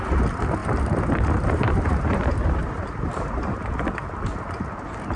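Wind buffeting the microphone and the rumble of a bicycle riding along a concrete path, with a few sharp knocks and rattles about one and a half seconds in.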